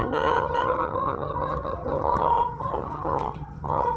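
Several laying hens clucking at once, a continuous overlapping chatter of short calls.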